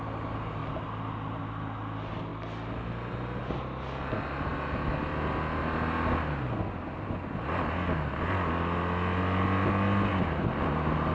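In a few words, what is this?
motorcycle engine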